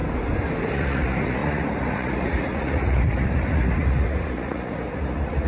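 Steady low outdoor rumble with a light hiss underneath. About halfway through, a small bird gives a quick run of five or six thin, very high, falling chirps.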